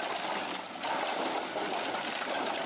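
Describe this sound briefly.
A pickup's dump bed rising with a steady hydraulic whine and a few sharp knocks.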